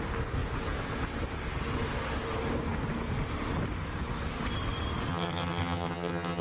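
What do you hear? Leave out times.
KTM 390 Duke BS6's 373 cc single-cylinder engine running at a steady low road speed, with wind noise on the microphone.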